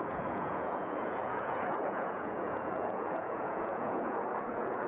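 Jet aircraft flying overhead: loud, steady jet noise.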